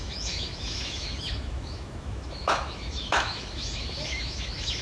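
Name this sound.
shrine bell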